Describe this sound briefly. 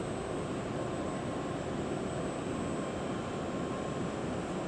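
N700S Shinkansen train standing at the platform, its cooling and air-conditioning fans giving a steady, even rushing hum.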